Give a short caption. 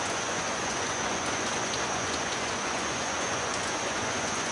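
Steady rain falling on wet ground, with single drops ticking now and then.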